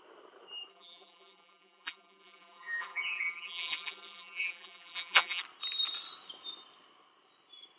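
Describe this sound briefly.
Songbirds chirping in short high phrases over the crackle and snap of a small wood campfire as sticks are added to it. Several sharp pops stand out.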